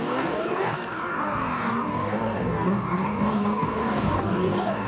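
Two Nissan Skyline sedan drift cars drifting in tandem, their engines loud and revving up and down over the hiss of spinning, sliding tyres.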